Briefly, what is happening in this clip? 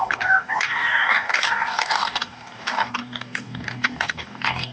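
Hard plastic toy parts clicking, knocking and scraping as the shell pieces of a toy cow are handled and pressed together.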